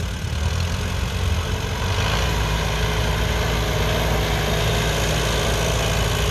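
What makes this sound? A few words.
tractor engine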